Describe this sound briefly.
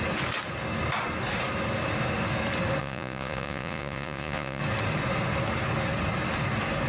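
A big steel pot of thin wheat noodles at a rolling boil on the stove: a steady rushing boil with a faint steady hum underneath. Scattered clinks and knocks come from utensils against the pot as the noodles are stirred.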